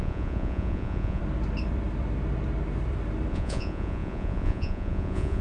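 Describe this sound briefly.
Cab sound of a UTTZ-6241.01 (MAZ-203T) trolleybus pulling away from a stop. A steady electrical hum comes from the onboard equipment, and a light regular ticking.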